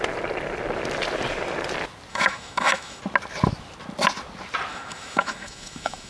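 Steady simmering hiss of a soup pot over a campfire, which breaks off about two seconds in. It gives way to a chef's knife chopping raw potatoes on a wooden cutting board: a run of sharp, irregular chops, the loudest sounds here.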